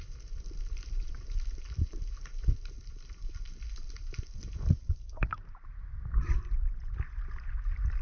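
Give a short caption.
Water sounds picked up by a camera held underwater: a steady hiss.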